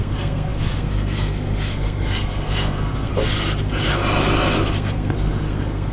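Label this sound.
paintbrush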